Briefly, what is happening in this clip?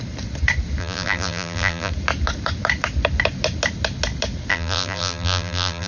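A wooden spatula stirs and knocks against a wok of pork frying over a wood fire.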